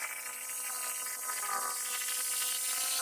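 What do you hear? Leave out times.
Remote-controlled mower's small engine and cutter running while mowing thick grass.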